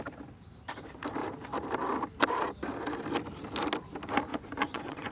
a plastic bucket full of stones. rough ones, smooths ones, dusty, clean. rummaging. writing stone sentences. tapping asymmetric rhymes. causing type three word twists. lying down a rocky lines.
Srem, Poland, 24 May 2014, 18:41